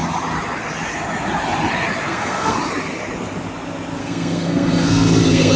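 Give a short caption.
Road traffic going by on a multi-lane road, with one motor vehicle passing close.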